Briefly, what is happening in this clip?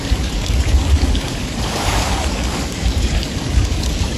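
Stream water pouring and trickling over a beaver dam, under a low rumble.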